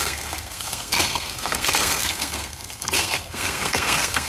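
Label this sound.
rustling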